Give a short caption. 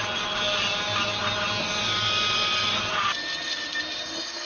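Philips electric fabric shaver running with a steady buzz as it is passed over a fluffy cashmere knit sweater, shaving off pills.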